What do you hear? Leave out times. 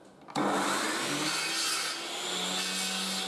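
Mitre saw running.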